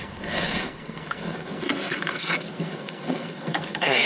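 A wet collapsible crab trap is lifted out of the water onto a paddle board: dripping water and scratchy rustling of the netting, with a few sharp clicks from the trap's frame and a louder rush of noise near the end.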